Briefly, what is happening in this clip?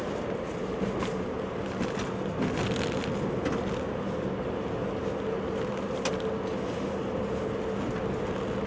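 Car driving on a gravel road, heard from inside: steady tyre and engine noise with a low hum, and scattered short clicks and knocks.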